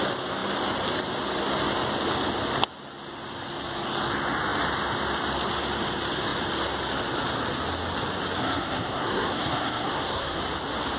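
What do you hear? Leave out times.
Ornamental fountain with many water jets, splashing steadily into its stone basin.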